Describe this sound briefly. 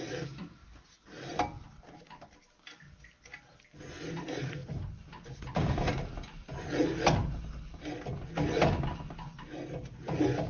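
Hand tubing cutter being worked around a copper pipe.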